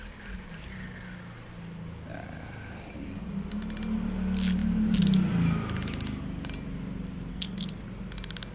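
Penn Spinfisher VI 4500 spinning reel being worked by hand: a low whir from the turning rotor and gears, growing louder midway, with short bursts of rapid clicking.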